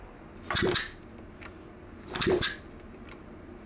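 Two short bursts of sharp snapping clicks about a second and a half apart as the rebuilt Honda Z50R engine is turned over for a spark test: the spark snapping, a sign the new ignition is making spark.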